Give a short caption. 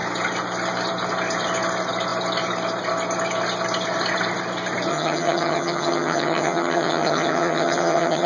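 Aquarium air bubbler running: water bubbling and trickling steadily over a low, even hum.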